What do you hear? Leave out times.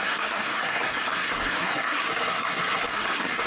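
Chicken wings frying in bubbling oil in a frying pan.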